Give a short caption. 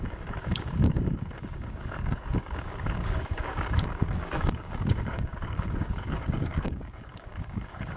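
Wind buffeting the microphone, a rough, gusting rumble that rises and falls.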